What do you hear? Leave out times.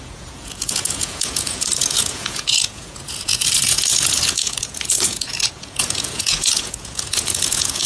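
Snap-off utility knife blade scraping and shaving into a glitter-coated bar of soap: a run of scraping, crackling cuts in irregular bursts with short pauses between.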